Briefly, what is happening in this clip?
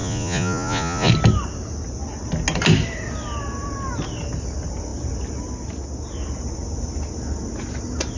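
Irregular clicks and knocks of a replacement RV entry-door latch mechanism being pushed into place in the door.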